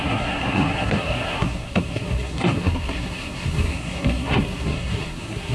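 Automatic car wash heard from inside the car: a continuous low rush of water and brushes washing over the body. A faint machine whine fades out in the first second or two, and a few sharp knocks hit the car, about one, two and four and a half seconds in.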